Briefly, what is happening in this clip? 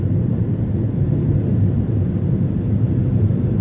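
Boeing 737 cabin noise during takeoff, heard from a seat by the wing: the jet engines at takeoff power make a loud, steady rumble.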